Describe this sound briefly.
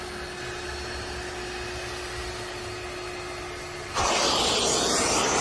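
Upholstery extraction vacuum running with a steady hum as its clear plastic upholstery tool is drawn over a fabric car seat.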